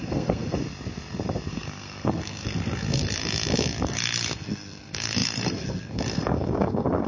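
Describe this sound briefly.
Wind buffeting the microphone in uneven gusts.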